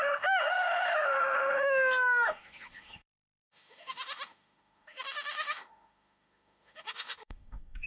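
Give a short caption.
A run of different animal calls, one short clip after another.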